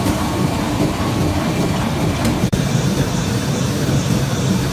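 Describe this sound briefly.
Sheetfed offset printing press running at production speed: a steady, dense mechanical din that starts abruptly a moment in.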